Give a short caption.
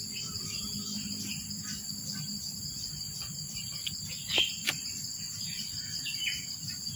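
Outdoor ambience of steady, high-pitched insect drone.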